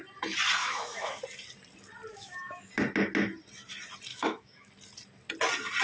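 A ladle gently stirring biryani rice in a cooking pot. There is soft scraping and several sharp clinks of the ladle against the pot: one at the start, three in quick succession about two and a half seconds in, and more near the end.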